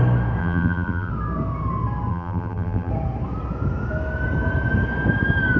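A wailing emergency-vehicle siren. Its pitch falls slowly, rises again about halfway through, and starts to fall near the end, over the low rumble of street traffic.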